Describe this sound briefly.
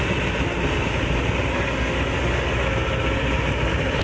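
Diesel engine of a Kobelco SK200 hydraulic crawler excavator running steadily as it digs and lifts mud.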